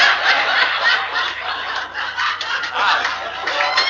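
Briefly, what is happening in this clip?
A club audience laughing at a punchline.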